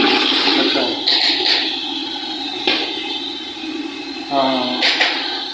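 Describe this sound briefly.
Onion-and-spice masala sizzling and bubbling in oil in a large aluminium pot, the frying noise slowly dying down. A metal ladle clinks against the pot a few times.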